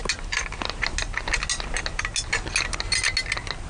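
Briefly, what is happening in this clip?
Steel caster bracket parts and hardware clicking and clinking irregularly as a bolt and nut are fitted and snugged up on a mobile base wheel assembly.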